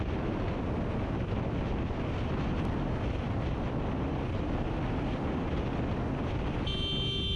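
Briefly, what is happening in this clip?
Motorcycles riding at speed, mostly a steady rush of wind and road noise.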